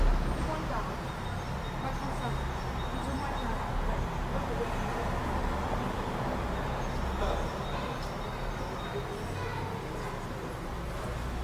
Vaise, Lyon, France - Cloches de l'église de l'Annonciation
Volées de cloches, place de Paris, dimanche à 11 heures, enregistrées de ma fenêtre